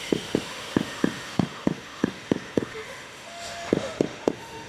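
A mason tapping a concrete roof tile with a hand tool to bed it level in mortar: quick, regular knocks, about four a second, some with a short ring.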